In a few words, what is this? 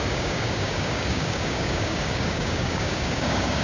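stream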